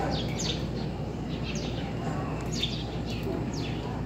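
Small birds chirping: a scattering of short, high chirps that slide quickly downward in pitch, over faint steady background noise.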